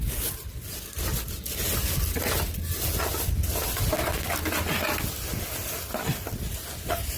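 Irregular rustling and crackling, with sharp clicks scattered through it, over a steady low rumble.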